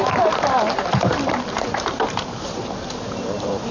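Crowd reaction: scattered hand claps and cheering, laughing voices, dying down about two seconds in to a quieter background murmur.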